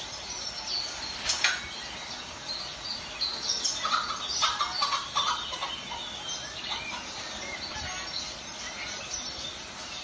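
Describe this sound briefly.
Birds chirping and calling.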